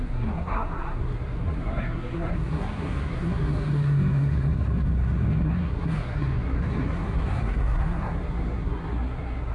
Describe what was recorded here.
Walking through the road, Traffic Sound, Motorcycle sound, Various shops voices, Binaural recordings, Zoom H4n + Soundman OKM II